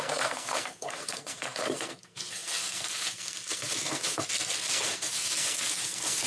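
Plastic packaging and bubble wrap crinkling and rustling as it is handled, with a sharp tap a little past the middle.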